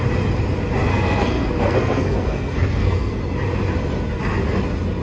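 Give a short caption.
Empty covered hopper cars of a long freight train rolling past close by: a steady loud rumble of steel wheels on the rails, with a repeating clickety-clack as the wheels cross the rail joints.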